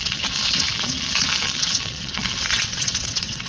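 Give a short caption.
Tempering of mustard seeds, dried red chillies and asafoetida sizzling in hot sesame oil in a pan, stirred with a wooden spatula.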